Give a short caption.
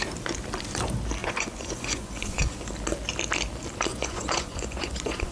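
Close-miked chewing of a mouthful of a soft stuffed bread sandwich, with many small irregular mouth clicks and smacks.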